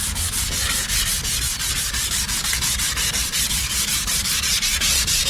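Sandpaper rubbed by hand in quick, even back-and-forth strokes over a plastic car headlight lens, making a steady scratchy rasp. This is coarse 800-grit wet sanding, cutting away the lens's oxidised, matte surface layer.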